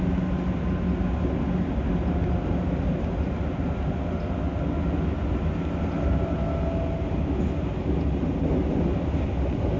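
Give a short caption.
Running noise of a JR 211 series electric multiple unit motor car (KuMoHa 211) at speed, heard from inside the car: a steady rumble of wheels on rail and motors, with faint tones that drift as the train slows from about 90 to about 80 km/h.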